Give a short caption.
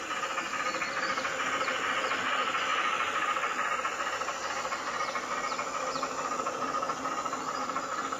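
Steam-hauled goods train passing.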